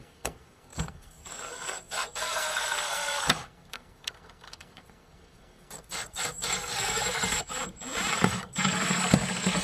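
Cordless impact driver running in two spells, driving small screws into a speaker's adapter ring: about two seconds of whirring early on, a pause, then a few short stop-start bursts and a longer run near the end.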